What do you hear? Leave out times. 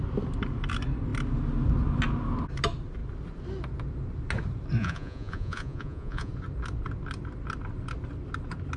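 Ratchet wrench with a 12 mm socket clicking as it backs out the bolt of the intake surge tank stay.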